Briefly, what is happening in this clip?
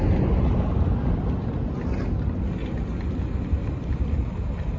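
Wind noise on the microphone of a moving bicycle, over the sound of street traffic.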